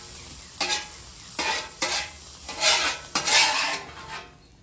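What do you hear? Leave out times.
Metal spatula scraping and clacking on a steel griddle top.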